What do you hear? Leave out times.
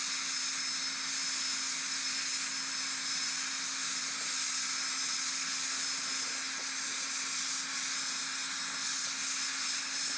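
Gazelle helicopter's Turbomeca Astazou XIVH turboshaft running on the ground with the main rotor turning: a steady high turbine whine over rotor noise.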